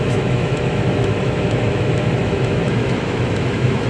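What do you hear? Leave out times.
Cuisinart air-fryer toaster oven running, its convection fan giving a steady loud hum and whoosh while bacon sizzles in the basket.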